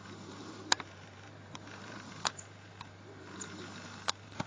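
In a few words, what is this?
clicks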